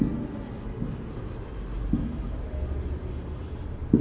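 Marker pen writing on a whiteboard: faint scratchy strokes with short breaks between them as cursive letters are drawn, and a light tap twice.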